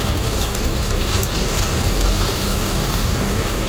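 Thick white sauce with Maggi noodles sizzling in a pan on the stove: a steady hiss with small scattered crackles.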